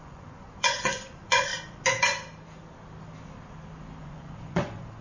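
A metal ladle clinking against a stainless steel cooking pot and a serving dish: four sharp, ringing clinks in quick succession about a second in, then two more near the end.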